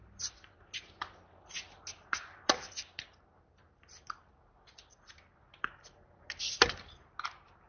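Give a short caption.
Tennis balls struck by rackets and bouncing on a hard court during a rally: sharp pops at irregular intervals.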